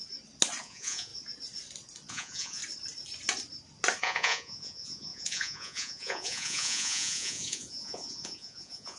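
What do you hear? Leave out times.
Water poured and sloshing in a cooking pot from a small plastic bowl.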